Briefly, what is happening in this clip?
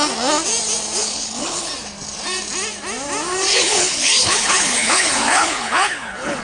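Radio-controlled model cars' motors revving up and down as they race around a track, several pitches rising and falling over one another without a break.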